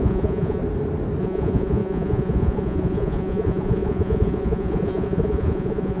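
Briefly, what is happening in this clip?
Steady cabin noise of an Airbus A220-300 in flight, heard at a window seat over the wing: a loud, even rumble of its Pratt & Whitney PW1500G geared turbofans and the airflow, strongest at low pitch and without change.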